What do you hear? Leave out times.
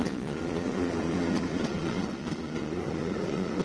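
Two steam whistle blasts from double-headed Caledonian Railway steam locomotives.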